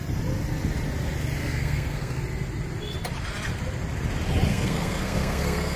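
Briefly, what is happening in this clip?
Motor vehicle travelling: a steady engine-and-road rumble.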